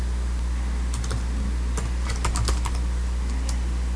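Computer keyboard being typed on: a quick run of key clicks from about a second in to near the end, as a terminal command is entered. A steady low electrical hum runs underneath.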